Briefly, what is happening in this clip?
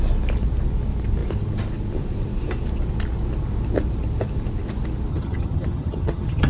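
Close-up chewing of grilled cuttlefish, with many small wet mouth clicks.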